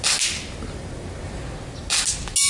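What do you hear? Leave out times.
Tokyo Marui HK45 gas blowback airsoft pistol with a metal slide, fired on Marui normal gas.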